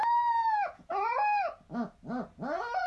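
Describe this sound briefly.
A puppy howling.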